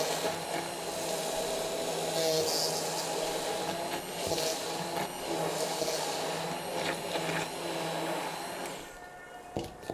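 Handheld electric immersion blender running steadily in a stainless-steel pot, churning yogurt and sugar into sweet lassi. It switches off about nine seconds in, and a few light knocks follow.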